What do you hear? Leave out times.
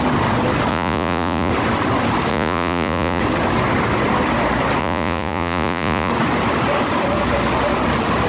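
Steady outdoor street ambience: a continuous even rumble of traffic and town noise.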